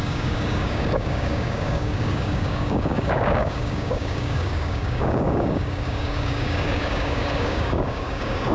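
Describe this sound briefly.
Wind buffeting the microphone over a motorcycle engine running steadily while riding.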